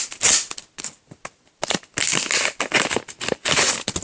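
A small sticker packet being torn open, its wrapper crinkling and tearing in irregular bursts.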